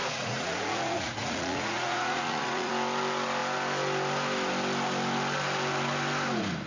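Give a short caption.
Engine of a lifted pickup on tractor tires revving hard as it churns through a mud pit.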